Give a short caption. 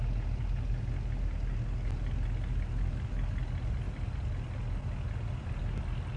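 Cars driving past on a street, one after another, over a steady low rumble.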